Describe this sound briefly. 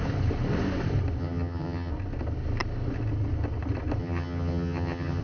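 Off-road vehicle's engine running steadily as it drives a rough dirt trail.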